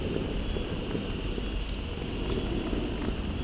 Hagen, Deutschland - Hagen, main station, track 7
At the main station of Hagen at the tracks daytimes on a fresh, windy day.
You can listen to a general atmosphere of the track situation reverbing under a glass roof. An airy permanent noise, announces, suitcases rolling by. At the end the sound of tape being ripped by a man who repairs his trolley.
soundmap d - topographic field recordings and socail ambiencs